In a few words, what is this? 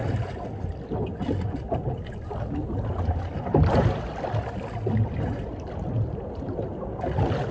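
hull slap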